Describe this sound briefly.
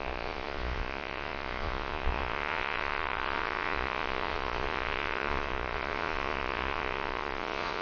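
Boeing C-40C's twin CFM56-7B turbofan jet engines running at taxi power as the aircraft taxis.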